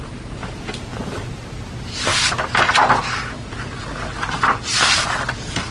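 Paper rustling as the pages of a hardcover picture book are turned and handled, in two bursts about two and four and a half seconds in.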